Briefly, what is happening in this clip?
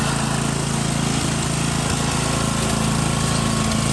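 Ryan LA28 core aerator's Robin gasoline engine running steadily.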